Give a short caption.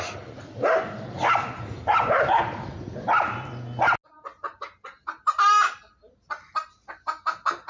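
Dogs barking at each other in irregular calls.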